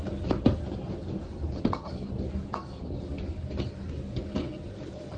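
Metal ladle scraping and knocking against a steel wok as diced chicken and onion are stir-fried, in irregular clinks and scrapes about every half second to a second, over a steady low hum.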